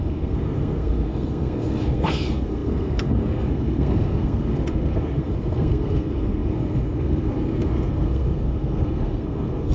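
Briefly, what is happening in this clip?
Truck driving on a wet paved road, heard from inside the cab: a steady low rumble of engine and tyres, with a few short ticks.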